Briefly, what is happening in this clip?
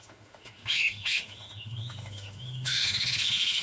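Blue-winged leafbird (cucak cungkok) singing vigorously.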